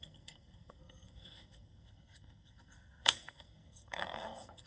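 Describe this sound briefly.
Hands working vinyl seat upholstery into a steel seat-bracket pivot.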